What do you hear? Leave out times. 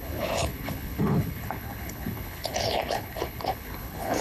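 Small child eating spoonfuls of clear spinach soup with rice.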